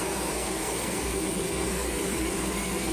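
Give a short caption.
A 1000-litre homogenizer mixer running, a loud and steady machine whir with the liquid churning in its stainless-steel tank.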